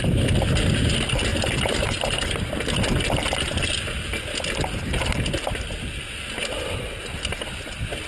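Mountain bike rolling fast down a rocky dirt trail: tyres crunching over rock and loose dirt, with the bike's parts rattling and knocking over the bumps. It gets quieter in the last few seconds as the bike slows.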